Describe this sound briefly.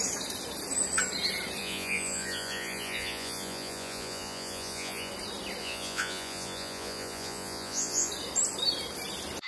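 Forest ambience: scattered bird chirps and short whistled calls over a steady high insect drone and a hiss.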